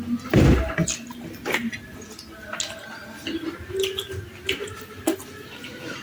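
Eating sounds: a person chewing and mixing rice and mutton curry by hand on a steel plate, with scattered soft clicks and one dull thump just under half a second in.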